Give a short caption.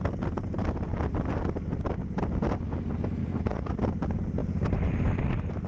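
Cruiser motorcycle engine running at road speed, heavily mixed with wind buffeting the microphone.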